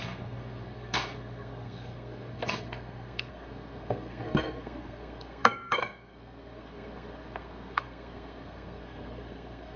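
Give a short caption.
A silicone spatula scraping and knocking against a glass measuring jug and a ceramic mixing bowl while batter is scraped from one into the other, with scattered taps and a few ringing clinks.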